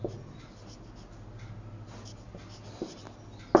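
Marker pen writing on a whiteboard: faint scratchy strokes with a few light clicks of the pen tip against the board.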